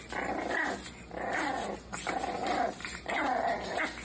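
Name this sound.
dog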